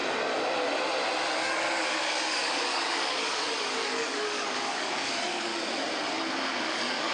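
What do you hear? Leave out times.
A field of dirt late model race cars at racing speed, their V8 engines running loud and continuous, the engine notes rising and falling as cars pass by and go through the turns.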